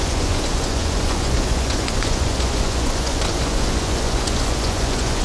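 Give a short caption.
A steady, even hiss with faint scattered ticks.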